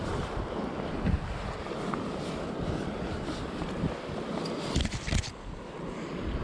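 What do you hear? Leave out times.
Wind buffeting the microphone over small waves washing against rocks, a steady rushing noise with gusty rumbling.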